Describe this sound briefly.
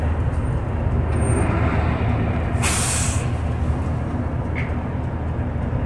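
Inside a city bus under way: steady low engine and road rumble.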